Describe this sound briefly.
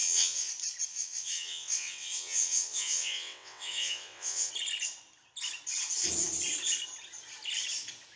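Budgerigars chattering: a run of rapid, high-pitched chirps and squawks with short breaks.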